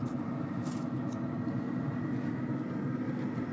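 Traeger pellet grill's fan running with a steady hum, with a few faint light clicks in the first second and a half.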